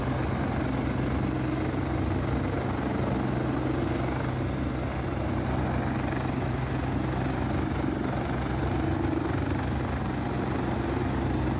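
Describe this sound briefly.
Turbine helicopter running on the ground with its rotors turning, a steady engine and rotor sound.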